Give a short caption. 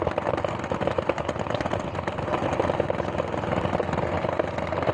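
Small plastic cruiser skateboard's wheels rolling over an interlocking concrete paver road.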